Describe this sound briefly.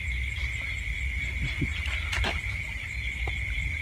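Night insect chorus: crickets chirring steadily in grass.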